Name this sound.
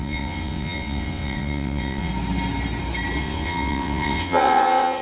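train horn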